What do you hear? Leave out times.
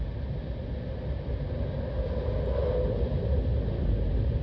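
Sanyo Shinkansen train running at speed through a tunnel, heard from aboard: a loud, steady rushing roar with a deep rumble.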